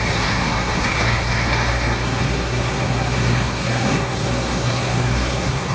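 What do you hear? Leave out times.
Farm tractor's diesel engine running steadily under load, driving a PTO-powered forestry mulcher whose rotor shreds brush and small trees.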